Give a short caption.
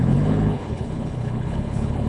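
1966 VW Beetle engine through a dual glass-pack exhaust, first running at low revs.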